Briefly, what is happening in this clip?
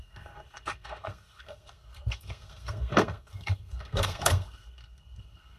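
Folding rear bench seat of a van being unlatched and lowered into a bed.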